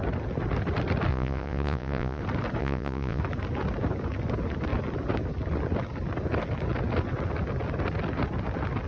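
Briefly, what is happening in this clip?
Motorcycle engine running steadily while riding at road speed, with heavy wind buffeting the microphone.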